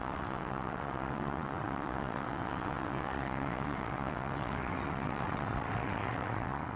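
Diesel locomotive, an Irish Rail 071 class with its EMD engine, heard running as it moves away down the line: a steady low drone over a broad rumble, with the low hum swelling in the second half. The sound fades out quickly near the end.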